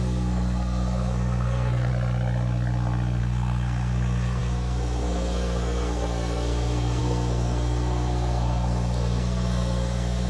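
Subaru WRX's flat-four engine idling steadily, a constant low hum that does not change.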